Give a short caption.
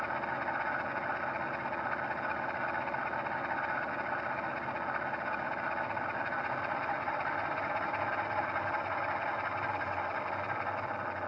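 Large-scale 3D-printed model Class 34GE diesel locomotive running steadily under load, held in place as it pulls against a drawbar force gauge in a dyno test.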